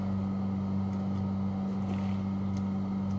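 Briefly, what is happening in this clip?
Steady low machine hum.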